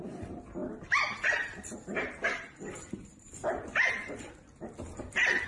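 A small puppy barking repeatedly at a larger dog, about eight short, sharp barks, some in quick pairs.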